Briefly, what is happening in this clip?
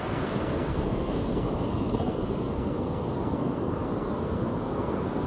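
Ocean surf washing and breaking in the shallows, with wind buffeting the microphone.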